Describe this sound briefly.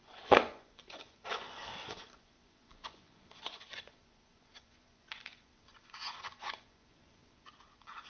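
A cardboard kit box being opened and its paper and parts handled: rustling and scraping of cardboard and paper in short spells.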